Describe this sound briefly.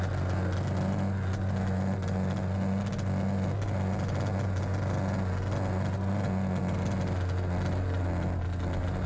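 Bonzi Sports 47 Skater RC boat's Zenoah two-stroke petrol engine, heard from on board, running unevenly off the throttle as the hull slows through choppy water with irregular splashing.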